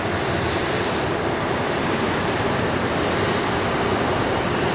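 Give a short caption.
Jet engines of a Boeing 737-800, its CFM56-7B turbofans, running with a steady rushing noise.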